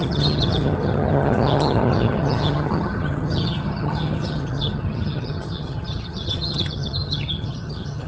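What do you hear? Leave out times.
Outdoor ambience.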